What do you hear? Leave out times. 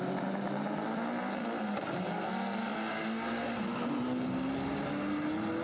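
Modified drag-car engines.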